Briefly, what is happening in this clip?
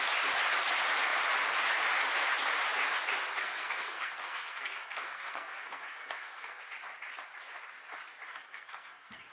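Audience applauding.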